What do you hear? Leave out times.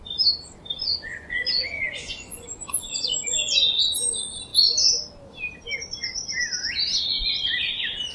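Birds chirping, many short, varied high calls overlapping one another.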